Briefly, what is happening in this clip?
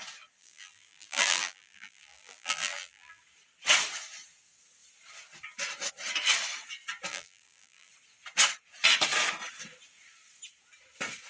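Metal shovel blade scraping and scooping into a heap of gritty soil-and-compost nursery substrate.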